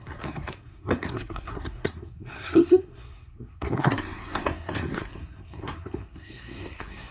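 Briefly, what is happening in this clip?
Kittens pouncing on and scrambling against a large sheet of crinkly plastic.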